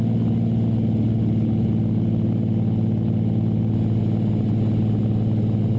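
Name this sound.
airplane engine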